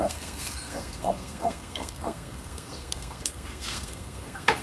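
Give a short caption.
Piglets grunting.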